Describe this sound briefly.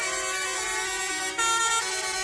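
Tour bus's basuri telolet horn playing a tune.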